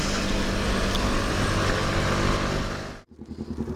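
Yamaha R15 V3 motorcycle running at a steady cruising speed, its engine mixed with wind and road noise on the helmet microphone. After a sharp cut about three seconds in, a motorcycle engine idles with an even putter.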